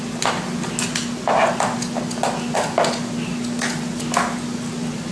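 Cockatiels hopping on a carpet-tiled floor: about ten light, irregular taps as their feet land, over a faint steady hum.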